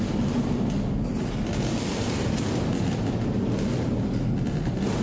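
Loud, steady low rumble of ship's machinery, heard inside a steel duct keel.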